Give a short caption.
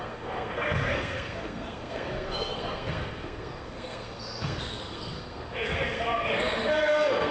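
Basketball being dribbled and bouncing on a hardwood gym floor, with scattered knocks, short high squeaks and players and spectators calling out, all echoing in a large hall.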